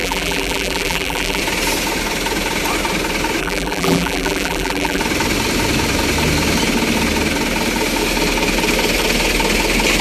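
Light dump truck's engine running steadily, growing slightly louder toward the end, with a single sharp knock about four seconds in.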